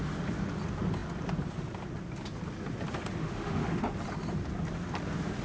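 Inside the cabin of a 2007 Honda Pilot crawling slowly over a rocky dirt trail: a low engine hum, with tyres crunching over stones and scattered clicks, knocks and rattles. One sharp knock comes about three and a half seconds in.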